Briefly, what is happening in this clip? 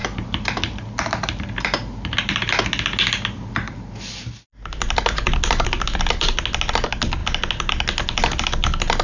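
Fast, continuous typing on a polycarbonate-cased TGR Alice custom mechanical keyboard: a dense stream of keystroke clacks.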